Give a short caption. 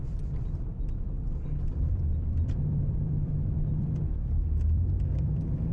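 Car engine and road noise heard from inside the cabin while driving: a steady low rumble with a hum that drifts slightly in pitch.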